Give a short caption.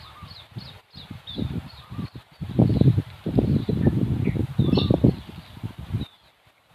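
Gusts of wind rumbling on the microphone, with small birds chirping in the trees above.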